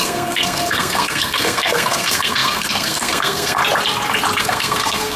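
Water running and splashing in a washing machine's wash tub, with small irregular splashes and drips as hands work in the water.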